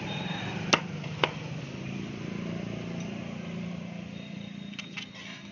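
Two sharp metallic clinks about half a second apart, then a few fainter ticks near the end, as the motorcycle's metal side engine cover and its bolts are handled and fitted, over a steady low hum.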